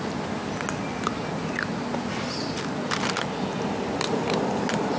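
Cat eating from a bowl, its chewing heard as faint, irregular little clicks and crunches.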